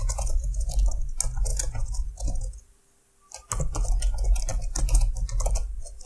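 Typing on a computer keyboard: quick runs of keystrokes, broken by a pause of about a second near the middle, over a faint steady hum.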